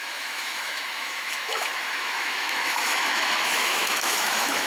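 Water gurgling and splashing, growing louder, with a few faint clicks.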